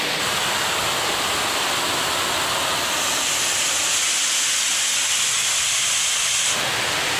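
Steady rushing hiss of a waterfall curtain pouring down onto rock, heard from right behind and beneath the falling water.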